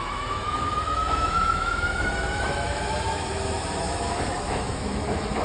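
Osaka Metro 30000 series subway train pulling out of the station: the whine of its electric traction motors rises steadily in pitch as it gathers speed, over a low rumble of wheels on rail.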